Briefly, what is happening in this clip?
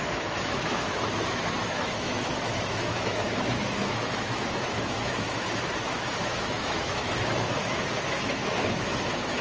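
Several toy electric trains running at once on metal track around a layout: a steady, even rolling noise of motors and wheels that holds at the same level throughout.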